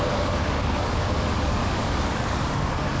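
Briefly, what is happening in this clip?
Street traffic on a wet city road: a steady rumble and hiss of passing vehicles.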